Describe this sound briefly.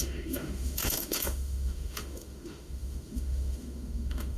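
Small, scattered clicks and taps of a metal pry tool and a soldering-iron tip against a laptop's plastic palmrest.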